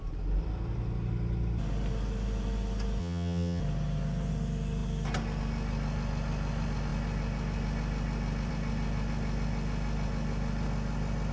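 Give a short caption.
Ram tow truck's engine running steadily.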